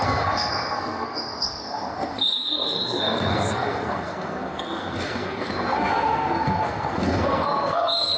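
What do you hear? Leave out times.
Basketball bouncing on a gym floor in a large echoing hall.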